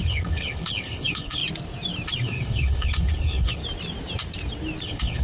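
A knife chopping the tips off freshwater snail shells against a wooden block: sharp, irregular cracks about two a second. Each cut opens the back of the shell so the snail can be pulled out. Birds chirp steadily underneath.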